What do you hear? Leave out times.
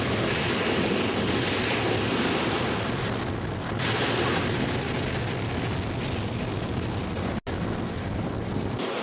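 Small waves breaking and surf washing up a sand-and-shingle shore, with wind buffeting the camcorder microphone as a low rumble.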